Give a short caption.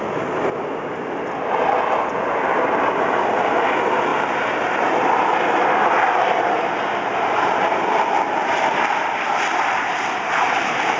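F-15 Eagle fighter jets' twin turbofan engines at take-off power, a loud steady roar as the jets roll down the runway and lift off.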